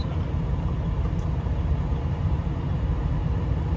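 A steady low rumble throughout, with a faint small click near the start.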